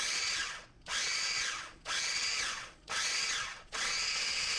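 Small electric food chopper pulsed to chop basil leaves and garlic: four short bursts of about a second each, the motor whine rising and falling with each one, then a longer run starting near the end.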